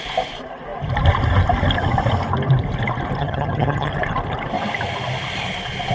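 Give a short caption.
Scuba diver breathing underwater through a regulator.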